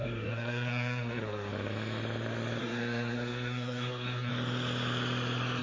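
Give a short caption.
Case International 7110 Magnum tractor's diesel engine at full throttle, working hard pulling a weight-transfer sled.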